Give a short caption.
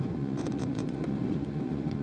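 Steady low rumble of a Boeing 777-300ER's GE90-115B engines and airflow, heard inside the passenger cabin during the climb after takeoff.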